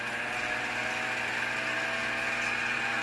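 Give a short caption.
Sieg X2 mini mill spindle running steadily at speed, a steady mechanical whir. The spindle is working properly.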